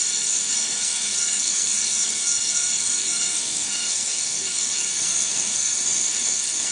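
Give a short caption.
Dental handpiece running with a steady high whine as its bur trims a provisional crown back to the marked line.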